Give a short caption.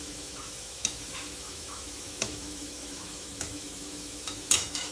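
Oil sizzling gently in a steel kadhai as dough pieces deep-fry on low flame, under a faint steady hum. Sharp, irregular clinks of a wire-mesh skimmer against the pan, a dozen or so, as the pieces are stirred and turned.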